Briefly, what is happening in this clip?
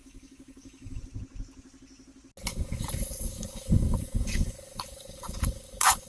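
A faint steady hum with a slight pulse and a few soft knocks.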